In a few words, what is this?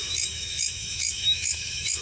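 insects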